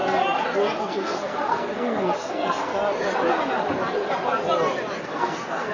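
Several spectators chatting at once, their voices overlapping into steady conversational chatter with no single clear speaker.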